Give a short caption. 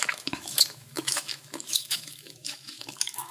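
Close-miked eating: slurping glass noodles in mala sauce and wet chewing, a dense run of small mouth clicks and smacks throughout, with a few longer slurps.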